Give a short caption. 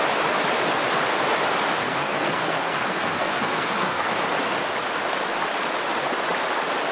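Steady rush of river water falling over waterfalls, a dense even noise with no other events.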